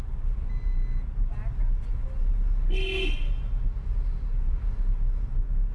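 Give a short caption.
Car engine and road rumble heard from inside the cabin as the car drives slowly down a street.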